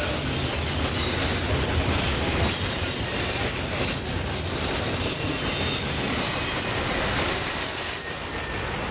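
Double-stack intermodal well cars of a freight train rolling past, a steady rumble of wheels on rail with a high wheel squeal over it. The noise drops off near the end as the last car goes by.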